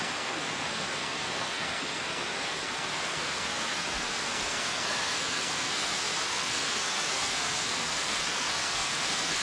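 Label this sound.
waterfall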